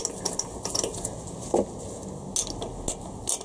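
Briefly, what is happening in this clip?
Ratchet wrench with a 22 mm deep socket clicking as it winds a coolant pipe fitting into the engine's cylinder head. A few scattered clicks come first.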